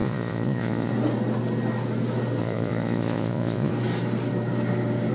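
Steady low mechanical hum with faint hiss: the room tone of an empty apartment, unchanging throughout.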